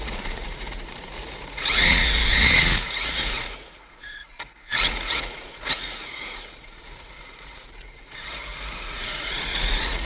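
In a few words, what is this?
RC truck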